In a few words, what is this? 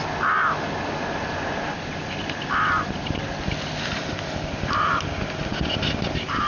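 crow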